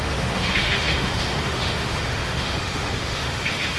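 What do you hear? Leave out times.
Small songbirds chirping in quick trilled phrases, three short bouts, over a steady low background rumble.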